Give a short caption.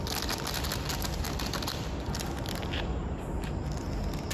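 Handling noise of a plastic packet and a small cardboard box: crinkling, rustling and scattered clicks as small items are picked up and set down on a concrete floor.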